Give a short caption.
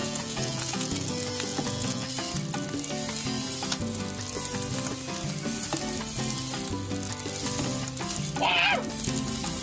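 Cold cooked rice frying in butter in a nonstick pan: a steady sizzle, with a slotted spatula scraping and breaking up the rice.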